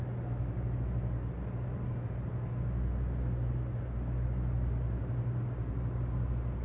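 Steady low hum with an even rushing noise over it, as from room ventilation fans running.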